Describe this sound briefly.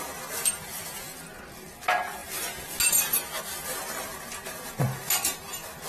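Metal spoons and a steel wire hook clinking and scraping against a porcelain toilet bowl as spoons are fished out of the clogged trap. The sound comes as a handful of separate knocks.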